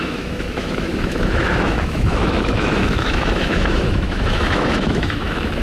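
Wind buffeting the microphone of a handlebar-mounted action camera, over the crunch and rattle of a 2009 Kona Stinky downhill mountain bike rolling down a loose gravel trail, with many small knocks from the rough surface.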